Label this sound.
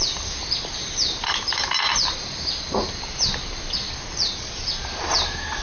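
rooster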